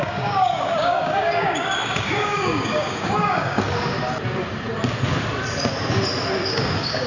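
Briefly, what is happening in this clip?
Basketball game in a gymnasium: a ball bouncing on the hardwood court, with players and spectators talking and calling out throughout, echoing in the hall.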